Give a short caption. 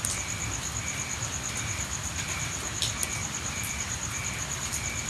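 Night insects calling: one steady high trill runs on unbroken while another chirps in a regular pulse. Scattered faint ticks fall in among them.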